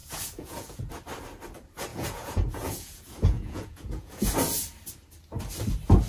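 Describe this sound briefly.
Black stovepipe sections being handled and pushed together: metal scraping and rubbing, with irregular knocks and clunks.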